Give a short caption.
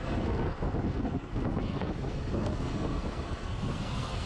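Onboard sound of a stock Sur Ron X electric dirt bike racing on a dirt motocross track: wind buffeting the microphone over the rumble of knobby tyres on dirt, with scattered knocks from the bike over bumps.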